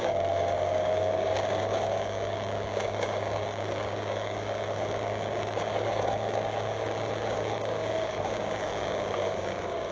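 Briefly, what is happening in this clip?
Motorcycle engine idling steadily.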